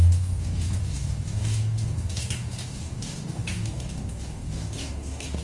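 Light rain falling on a concrete patio and plants, scattered drops pattering and dripping. A short low rumble in the first half-second is the loudest sound.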